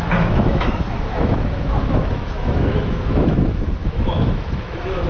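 Wind buffeting the microphone in a steady, low rumble, with indistinct voices faintly behind it.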